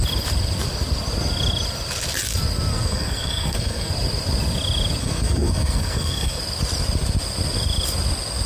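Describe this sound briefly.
Insects droning steadily in high, unbroken tones.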